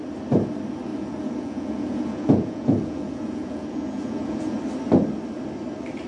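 Stylus knocking against an interactive whiteboard screen during writing: a dull knock about half a second in, two close together around two and a half to three seconds, and one more a little past five seconds, over a steady low hum.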